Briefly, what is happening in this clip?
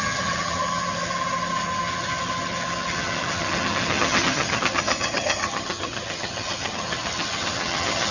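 Four GE diesel-electric locomotives, an ET44AC leading three ES44ACs, approach and pass with a deep engine drone and a whine that slowly falls in pitch.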